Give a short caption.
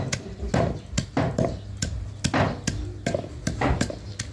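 Wooden pestle pounding in a wooden mortar, crushing a garlic-and-herb paste.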